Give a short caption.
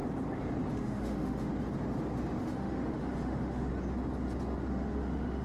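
Airbus A320 cabin noise in flight, heard from a window seat over the wing: the steady rumble of the jet engine and rushing air, with a low hum beneath.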